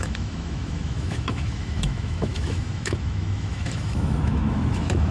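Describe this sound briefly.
Plastic dash trim panel being pried off with a screwdriver, its pop clips and the tool against the plastic giving about half a dozen sharp clicks and snaps, over a low steady rumble.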